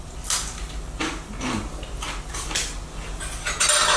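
Crunching of a crispy fried fish wonton being chewed, a handful of short crunches over the first three seconds. Then, near the end, two louder clinks of cutlery against a plate.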